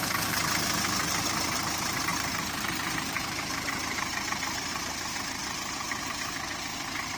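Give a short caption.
MTZ-52 tractor's four-cylinder diesel engine idling steadily.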